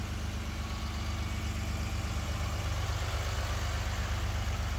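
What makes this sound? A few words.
truck engine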